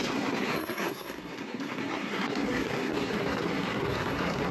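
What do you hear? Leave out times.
Tyres of a Cube Stereo Hybrid 160 SL e-mountain bike rolling over loose gravel and stones: a continuous crunching with many small clicks and rattles from the bike, swelling and fading as the ground changes.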